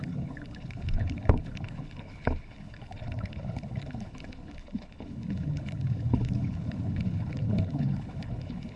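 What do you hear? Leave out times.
Muffled underwater bubbling and surge heard through a camera housing.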